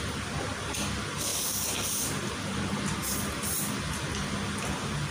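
Chicken noodles (mie ayam) being slurped from a bowl: a short slurp about half a second in, a longer one lasting most of a second soon after, then two short slurps a little later.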